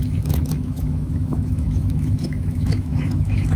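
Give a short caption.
Several cats chewing and biting off blades of cat grass from a pot: many small, irregular crunchy clicks, over a steady low hum.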